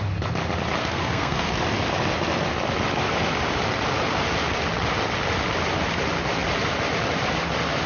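A long string of firecrackers going off in a dense, continuous rapid crackle of small bangs, set off with a sharp crack at the start.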